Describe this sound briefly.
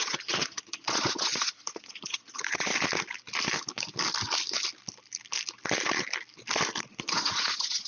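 Foil wrappers of 2015 Panini Elite Extra Edition baseball card packs being torn open and crumpled by hand, one pack after another: a continuous, irregular crinkling and tearing.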